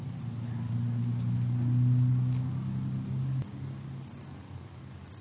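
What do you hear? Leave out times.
Dark-eyed junco nestlings begging.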